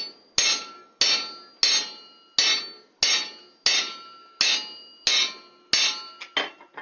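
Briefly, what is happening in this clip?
Hand hammer striking the top half of a hinged clamshell collar tool on the anvil, forge-welding a white-hot collar onto a steel bar.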